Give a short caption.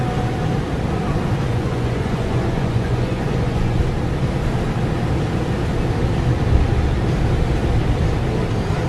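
Steady rushing noise heard inside a car driving through a flooded street in rain: tyres pushing through standing water and the engine running.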